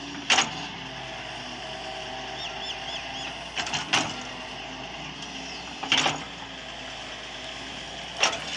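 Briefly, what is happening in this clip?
Doosan DX140 excavator's diesel engine running steadily under hydraulic load.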